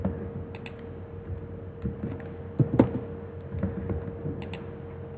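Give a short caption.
Computer keyboard keys tapped in irregular, scattered clicks.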